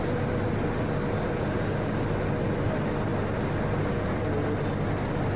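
Steady low hum and hiss of a shop's background noise, with a faint steady tone running through it.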